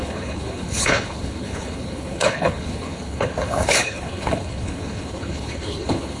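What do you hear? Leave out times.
Metal and wood knocking and clinking: a slotted steel grate, a square steel rod and a metal disc set down and fitted onto a wooden serving board, several separate sharp knocks over a steady low hum.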